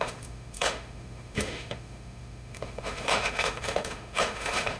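Handling noise from a small hobby servo and its wires being worked by hand: scattered sharp clicks and taps with short rustles, one click about a second in and a busier cluster from about three seconds.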